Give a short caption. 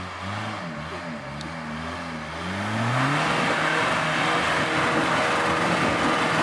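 Suzuki Samurai 4x4's engine working under load as the jeep crawls up a steep rutted trail.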